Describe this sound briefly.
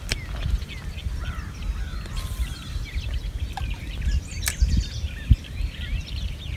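Many wild birds chirping and calling over one another.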